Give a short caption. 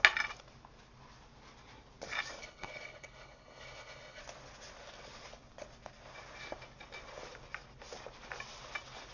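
Handling of a polyester toilet-paper roll case: the roll is taken out and refitted, the fabric rustles, and the case's zipper is run in several short rasps.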